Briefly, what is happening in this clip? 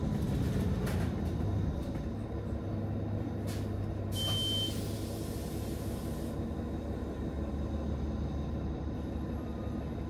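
Nova Bus LFS city bus running.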